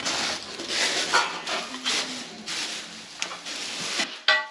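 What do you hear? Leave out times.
Metal ladle stirring and scraping inside an aluminium pot of thick āsh soup, with repeated clinks against the pot's sides.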